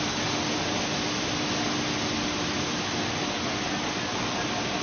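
PE/PP WPC decking profile extrusion line running: a steady, even rushing noise with a constant hum.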